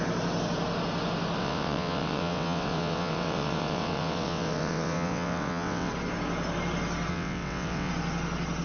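Wood-Mizer LT35 sawmill's engine running steadily, a constant even hum with no change in speed.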